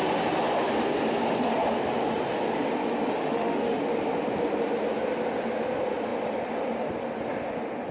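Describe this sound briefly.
Subway train pulling out of the station: its motor whine climbs steadily in pitch as it gathers speed.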